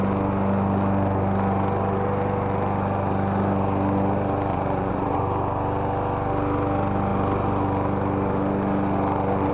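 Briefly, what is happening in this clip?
Walk-behind gas push mower's small single-cylinder engine running steadily while cutting grass, its pitch holding at a constant speed.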